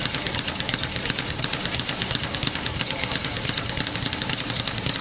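Leather speed bag being punched nonstop, rattling against its rebound platform in a fast, steady drumming rhythm of knocks.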